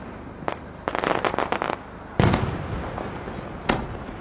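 Aerial firework shells bursting: a sharp bang, then a rapid string of crackling pops lasting about a second, a loud boom about halfway through with a long fading tail, and two more bangs near the end.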